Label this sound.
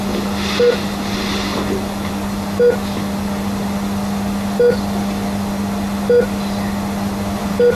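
patient monitor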